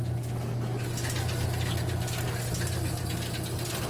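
Royal GIII soda machine humming steadily and low just after being plugged in. From about a second in, rustling and clattering handling noise joins it.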